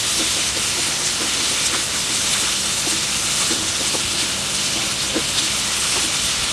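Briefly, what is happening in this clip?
Sliced onions sizzling steadily in a hot frying pan, with a few sharp knocks of a wooden spoon against the pan as they are stirred.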